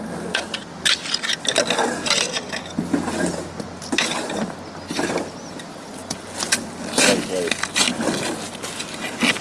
Cloghcarrigeen East, Co. Tipperary, Ireland - Richard Digging
Sounding Lines
by artists Claire Halpin and Maree Hensey
31 March, 11:01